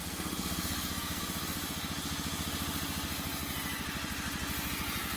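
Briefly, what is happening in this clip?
Engine-driven vertical band sawmill sawing a teak log lengthwise.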